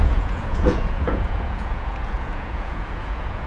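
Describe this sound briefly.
Interior of a Budapest ICS tram under way: a steady low rumble of steel wheels on the rails.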